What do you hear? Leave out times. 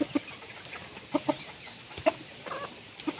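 Chickens clucking in short scattered calls.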